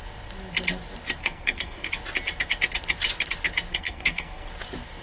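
Metal push-buttons on a DoorKing telephone entry intercom keypad clicking as a phone number is keyed in: a quick, irregular run of about twenty clicks over three and a half seconds.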